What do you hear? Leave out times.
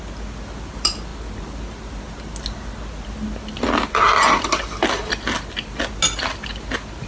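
Metal chopsticks and a spoon clicking against a ceramic soup bowl a few times.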